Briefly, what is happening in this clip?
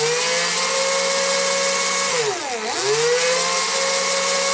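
Electric drill with a 1.5 mm bit boring a hole into the soft plastic ankle of an action figure held by hand.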